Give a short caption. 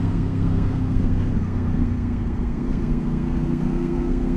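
Motorcycle engine under way, its pitch stepping and rising through the gears.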